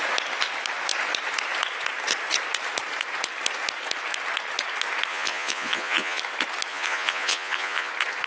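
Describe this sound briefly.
An audience applauding in a large hall: many hands clapping together.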